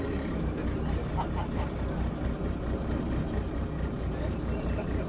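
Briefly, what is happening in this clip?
Steady low rumble of a moving vehicle heard from inside its cabin, with indistinct chatter of passengers.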